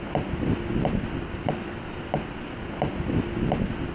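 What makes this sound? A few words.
clicks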